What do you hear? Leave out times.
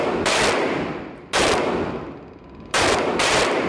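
Taurus PT111 G2 9mm pistol firing about twenty shots, each ringing out with a reverberant tail in an enclosed range booth. Four shots come slowly.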